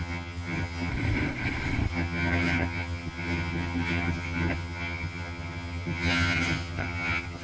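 Wind rumbling and buffeting on a small camera's microphone as the camera is carried through the snow, with a few light knocks near the end.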